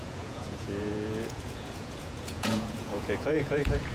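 Recurve bow shot: a sharp crack of the string as the arrow is released, with a short low ring, then a little over a second later a sharp, brief smack of the arrow striking the target.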